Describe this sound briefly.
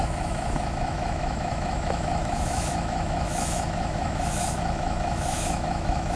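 Fire engine running.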